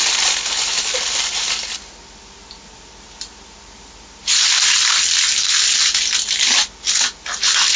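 Aluminium foil crinkling as it is wrapped and pressed around the base of a round cake pan. It comes in a spell of about two seconds near the start and a longer, choppier, crackly one from about halfway.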